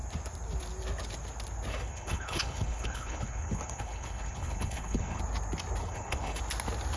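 A horse's hooves striking a dirt and gravel track at a trot, a steady run of hoofbeats with a couple of sharper clicks, over a low rumble.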